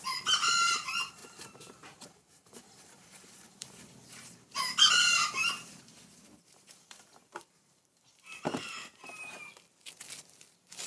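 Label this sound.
rooster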